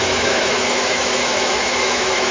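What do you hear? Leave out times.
Handheld hair dryer running steadily, blowing air.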